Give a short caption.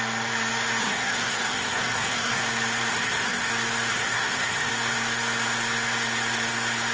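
Small electric mixer blending protein powder with water.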